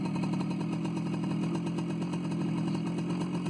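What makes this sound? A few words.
motorcycle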